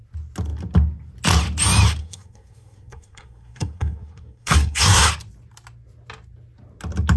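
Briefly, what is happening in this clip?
Cordless power driver backing out the screws that hold the gear housing on a Bodine right-angle gear motor.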